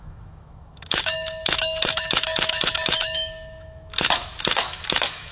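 MP40 replica CO2 BB gun fired on semi-auto: a quick string of sharp pops, about four a second, beginning a second or so in, with a steady ringing tone held beneath them. A second string of pops starts near the end.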